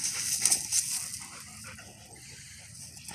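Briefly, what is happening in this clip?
Two dogs play-fighting on loose gravel: dog vocal noises mixed with scuffling, in short, irregular bursts.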